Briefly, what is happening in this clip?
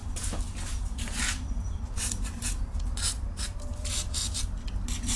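WD-40 aerosol can spraying through its straw in a quick series of short hisses: penetrating oil going onto the motorcycle's 8 mm valve cover bolts to free them before they are undone.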